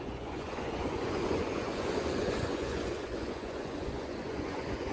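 Rough sea surf washing and breaking against shore rocks, a steady wash that swells slightly about two seconds in, with wind noise on the microphone underneath.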